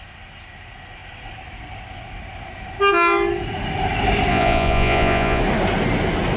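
Colas Rail Class 70 diesel locomotive sounding one short horn blast about three seconds in, then running past with a train of open box wagons: a loud, building rumble of engine and wheels, with the wagons' wheels clattering near the end.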